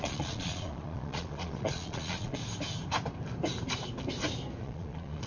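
Quick, sharp hissing exhales from a boxer throwing punches while shadowboxing, an irregular run of a couple per second, mixed with the scuff and tap of boxing boots on concrete, over a low steady rumble.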